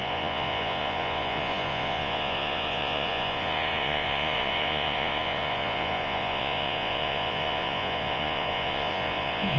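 Ghost-box radio playing a steady hiss of static, even in level and without clear breaks.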